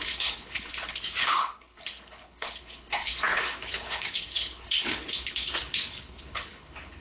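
Ground cumin shaken out of a spice jar into a plastic measuring spoon: quick runs of rattling shakes and taps, with a sharp knock and a short pause about one and a half seconds in, then more shaking.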